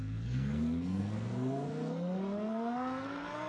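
Lamborghini Huracán's V10 engine accelerating hard away in one long pull, the exhaust note rising steadily in pitch.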